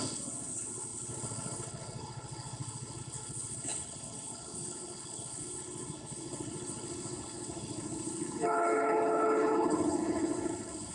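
Distant Nathan P3 three-chime locomotive air horn: after a low rumble, one long horn blast starts about nine seconds in and fades away.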